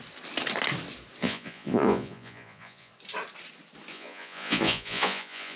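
German Shepherd dog moving about and making short dog sounds, heard as a handful of separate short sounds, the loudest about two seconds in.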